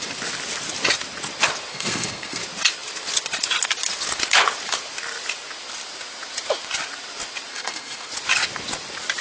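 A trowel tapping and scraping against stone as mortar is packed into the joints, in irregular sharp clicks, the loudest about four and a half seconds in.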